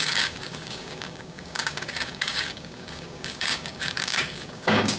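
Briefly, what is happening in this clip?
Knife cutting through raw cabbage: crisp crunching and tearing of the leaves in irregular strokes as the hard core is cut out, with a few sharp knocks.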